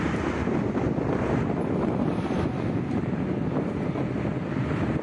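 Wind rushing over the microphone, steady and loud, over the noise of a moving vehicle on the road.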